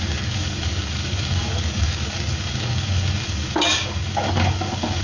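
Onions and tomatoes sizzling steadily in an aluminium kadai on a gas burner. About four seconds in, a loud sharp knock and then a smaller one come as turmeric powder is tipped into the pan.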